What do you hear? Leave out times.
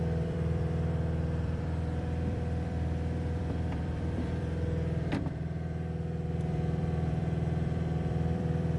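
Diesel engine of a Cat 246D skid steer loader running steadily.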